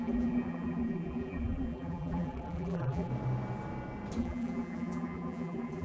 Samphire Hoe Tower by Jon Easterby for Sustrans on "Samphire Hoe" - new land formed from tailings of the Channel Tunnel.